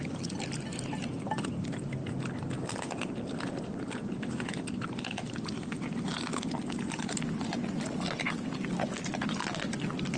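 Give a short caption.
A dog eating raw meat and bones from a glass bowl, close up: wet chewing and licking with many sharp clicks and crunches.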